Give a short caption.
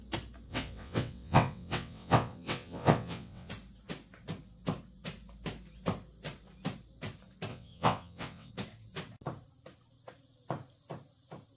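Steady chopping with a blade.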